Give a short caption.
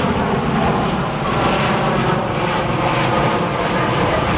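Jet airliner passing overhead, the steady engine noise with a faint whine over it.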